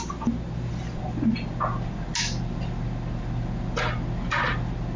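A handful of light clicks and clinks from glass canning jars, metal lids and a metal jar lifter being handled, spread through the few seconds, over a faint steady low hum.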